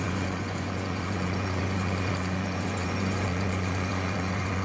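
Bruce SGV-300 hydraulic vibratory hammer vibrating a steel sheet pile into the ground: a loud, steady, low mechanical drone that holds even throughout.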